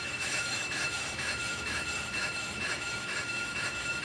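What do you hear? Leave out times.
Pro-Cut on-car brake lathe cutter bits scraping both faces of a spinning front brake rotor.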